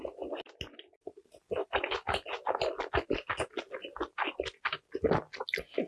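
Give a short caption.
Close-miked chewing of a mouthful of large dumpling.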